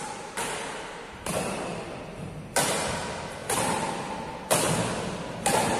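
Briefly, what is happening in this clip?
Badminton rally.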